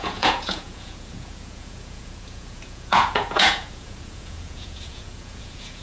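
Hands working wet flour paste and paper: a few light, short squelching rustles at the start, then a louder quick cluster of three or four a little past the middle.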